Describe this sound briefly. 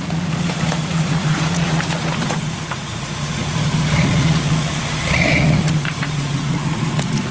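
Ford Explorer's engine running at low speed as it crawls over rocks and roots, the throttle swelling now and then, with a few short knocks.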